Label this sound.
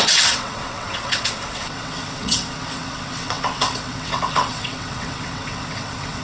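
puzzle feeder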